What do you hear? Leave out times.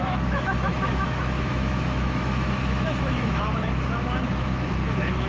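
Steady mechanical hum with constant tones from an electric air blower keeping an inflatable jousting arena inflated.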